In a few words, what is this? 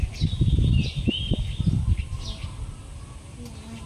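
bird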